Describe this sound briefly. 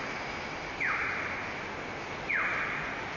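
City street traffic on a wet night: a steady hiss of rain and tyres.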